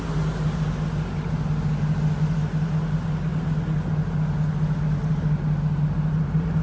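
A vehicle's engine running at a steady speed: a constant low hum that holds one pitch, over a steady wash of running noise.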